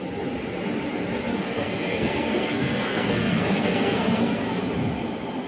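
Passenger train on the next track passing close by, its coaches rumbling and clattering over the rails. The noise swells to a peak about three and a half seconds in, then eases.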